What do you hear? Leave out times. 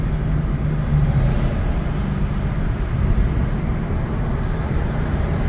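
A motor vehicle driving on the road: steady engine drone and road rumble, the drone's pitch shifting a few times, with a few brief high hisses.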